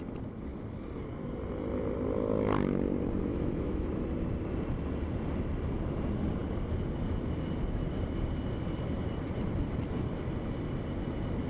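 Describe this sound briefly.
Motor vehicle running along the road, with steady engine and road/wind noise.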